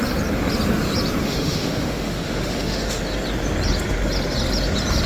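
Street ambience: a steady low rumble of road traffic, with small birds chirping over it again and again.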